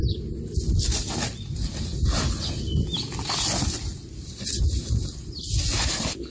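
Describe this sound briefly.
Gloved hands working in a fabric grow bag of potting soil and dry pine-needle mulch: a series of brief rustles and scrapes over soft low thuds.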